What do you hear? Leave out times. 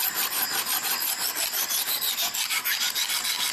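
Lansky Deluxe sharpening hone, a stone on a guide rod, stroked rapidly back and forth across a clamped steel knife edge, making a dense, steady rasping.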